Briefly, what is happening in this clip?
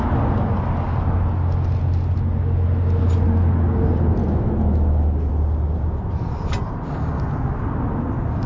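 Heavy diesel vehicle engine running steadily with a low rumble.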